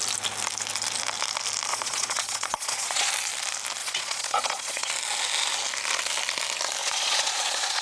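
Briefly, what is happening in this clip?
Prime rib roast searing in hot olive oil in a preheated cast-iron camp Dutch oven over charcoal.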